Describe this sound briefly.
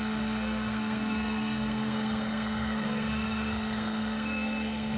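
Steady electric hum with a constant low tone, from the air pump that fluidizes the powder paint in the dipping containers.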